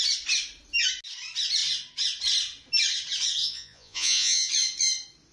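Parrots squawking: a string of harsh, high screeching calls one after another with short gaps, with a longer call near the end.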